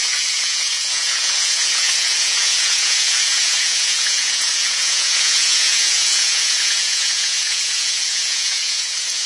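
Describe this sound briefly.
Whole liwalo fish deep-frying in hot oil in an aluminium wok, a loud steady sizzle with the oil foaming around the fish.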